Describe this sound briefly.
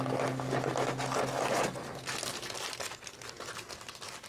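Crinkling and rustling of plastic packaging as a foil emergency rescue blanket in its clear zip bag is pulled from a fabric pouch and handled.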